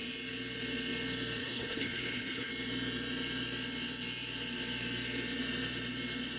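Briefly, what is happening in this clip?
Grinding wheel and a drill running together, spinning a tungsten electrode against the wheel to grind it to a sharp point: a steady motor whine with grinding hiss.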